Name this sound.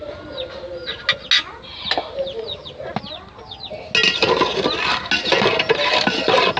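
spatula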